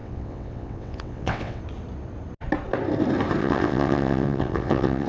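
Skateboard wheels rolling over rough concrete, starting about halfway through. Near the end there is a sharp wooden clack as the board flips during a trick.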